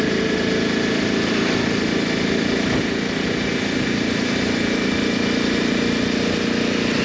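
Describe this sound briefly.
Motorcycle engine running steadily at cruising speed, heard from the rider's seat with wind and road noise over it.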